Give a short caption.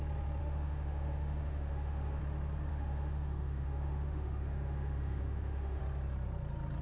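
Massey Ferguson 135's three-cylinder diesel engine running steadily.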